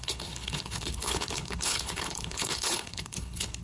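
Plastic wrapper of a basketball trading-card value pack crinkling and tearing as it is opened by hand, a run of sharp crackles that is loudest a couple of seconds in and eases off near the end.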